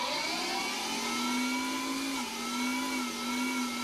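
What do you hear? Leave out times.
Small Hercus CNC lathe spindle spinning a brass bar up to 3000 rpm.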